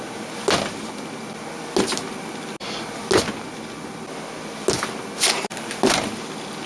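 A fist pounding a squishy, putty-filled Adipose stress toy down onto a tabletop: six sharp thuds, irregularly spaced a second or so apart.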